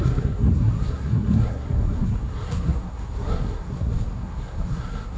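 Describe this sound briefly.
Wind rumbling on the microphone while walking over dry leaf litter, with faint scattered footstep crunches.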